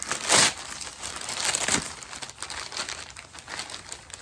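Shipping package being opened by hand: packaging crinkling and tearing, with a loud rip about half a second in and another near two seconds in.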